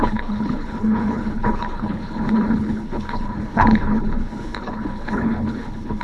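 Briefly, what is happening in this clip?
Outrigger canoe paddle strokes: the blade catching and pulling through the water, with water washing along the hull.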